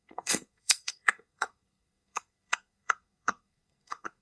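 A series of about a dozen short, sharp clicks, uneven in spacing, some coming in quick pairs.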